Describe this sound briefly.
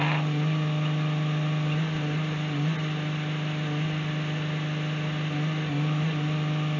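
Crane truck's engine running steadily to drive the boom hydraulics while a cut section of trunk is swung and lowered, its pitch shifting slightly as the load on it changes.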